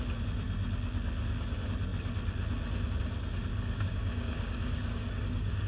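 A model boat's motor running steadily, picked up by a camera mounted on the hull, with the rush of choppy water around the moving boat.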